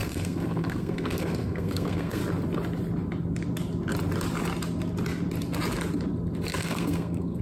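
Plastic bag of powdered sugar crinkling and rustling as it is handled and tipped to pour sugar into a measuring cup, with light clicks and knocks. A cluster of louder crinkles comes about six and a half seconds in.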